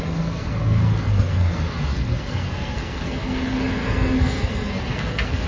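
Low, steady rumble of car engines in a parking lot, with a deeper engine hum swelling briefly about half a second in and again about three and a half seconds in.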